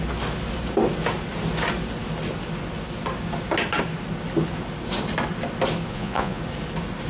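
Thin wooden slats of a paper lamp shade's mould clicking and knocking against each other as they are handled, with one sharp knock about a second in and a run of lighter clicks after it.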